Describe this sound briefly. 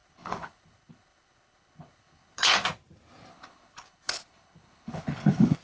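Clothes iron being dismantled by hand: a string of separate clunks, scrapes and rattles of its metal and plastic parts, about ten louder ones with quiet gaps and small clicks between.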